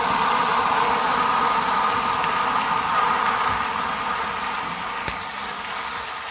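A 100-year-old Primus pressure stove's burner running with a steady, noisy rush that slowly fades over the last few seconds as the flame dies down.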